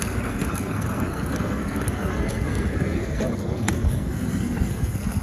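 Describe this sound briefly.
Plastic wheels of a rolling cooler running steadily over ice, with a water-soaked towel dragging behind it: a homemade ice resurfacer at work.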